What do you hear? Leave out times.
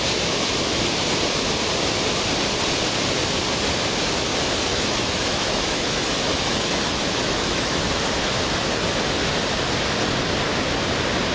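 The Rhine Falls: a large river waterfall crashing over rock outcrops, a loud, steady rush of water with no let-up.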